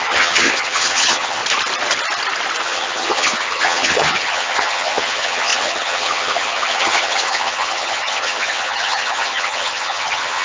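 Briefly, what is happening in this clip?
Small shallow creek trickling over rocks, a steady watery rush.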